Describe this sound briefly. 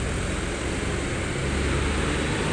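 Road traffic: vehicle engines running steadily.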